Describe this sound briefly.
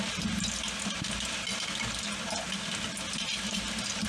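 Bread dough deep-frying in a saucepan of hot oil, sizzling steadily with frequent sharp crackles and pops. A metal spoon knocks and scrapes against the aluminium pot a few times as the dough is turned.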